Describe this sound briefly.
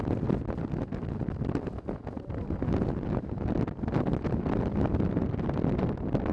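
Wind buffeting the microphone on a motorcycle riding at road speed: a dense, low rushing noise broken by frequent crackling pops.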